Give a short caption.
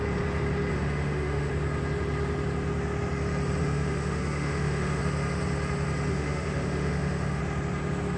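Vermeer brush chipper's engine running steadily at a constant speed.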